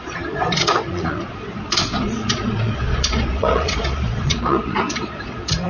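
Irregular metallic clicks and knocks of hand tools and parts being handled during a teardown of a Toyota 4A engine's cylinder head, over a low steady hum.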